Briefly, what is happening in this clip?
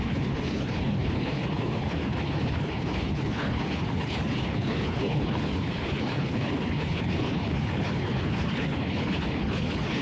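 Empty BOXN open wagons of an Indian Railways freight train rolling past: a steady rumble of steel wheels on rail, with clickety-clack over the rail joints.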